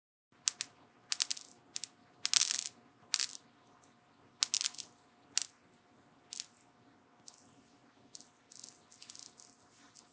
CRT Screen Static Sparks
Me rubbing my hand on a medium-sized, powered-on CRT television, producing static-electricity sparks.
Noise-reduced. Trimmed to remove dead air and unusable audio. Notch filtered at 15660Hz to remove the CRT whine, then high-pass filtered (48dB) at 100Hz to remove handling noise (additional HPF'ing may be possible, depending on which part you end up using).
Recorded with handheld ZOOM H1 several inches/centimeters away from the screen.
electric, electrical, electricity, quiet, small, spark, sparks